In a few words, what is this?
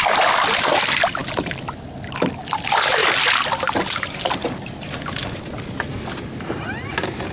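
fish splashing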